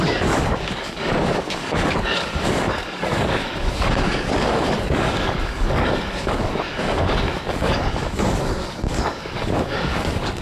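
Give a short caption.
Irregular crunching footsteps, with skis and poles, through deep fresh snow, along with the rustle of clothing and gear.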